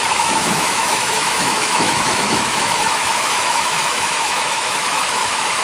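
Large industrial horizontal band sawmill running, a steady even rushing noise with a steady whine over it.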